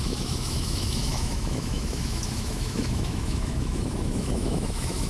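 Fishing boat's diesel engine running steadily as a low rumble, with wind and sea noise over it.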